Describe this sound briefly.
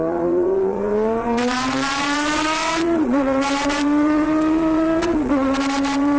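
Kawasaki Z900's inline-four engine through an Arrow full-system exhaust, heard from the rider's seat while riding.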